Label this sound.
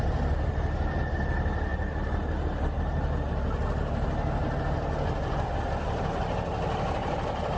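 truck engine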